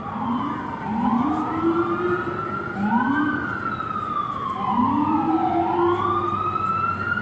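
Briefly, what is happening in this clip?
Sirens of several FDNY emergency vehicles wailing together, overlapping, each slowly rising and falling, with shorter rising tones lower down.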